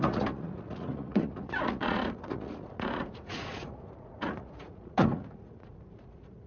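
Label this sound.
car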